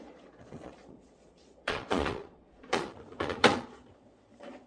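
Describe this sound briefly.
Plastic egg cartons and food containers being handled, opened and set down on a table and fridge shelves: a string of separate clicks and clacks.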